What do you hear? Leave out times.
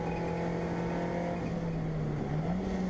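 BMW Compact race car's engine heard from inside the stripped cabin, running hard under load. Its pitch climbs and drops several times as the driver brakes and shifts gears, over a steady rush of road and wind noise.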